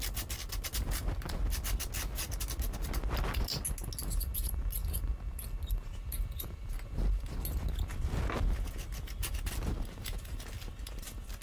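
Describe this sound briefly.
Table knife scraping across crisp toast as butter and jam are spread, a run of short rasping strokes with a few louder clicks of the knife against the plate and jam jar.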